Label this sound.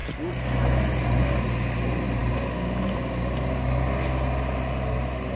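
engine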